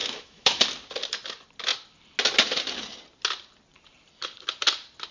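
Hard plastic clicks, clacks and rattles of Nerf Modulus Recon Mk II blaster parts being handled and tried against each other, with a short scraping slide about two seconds in.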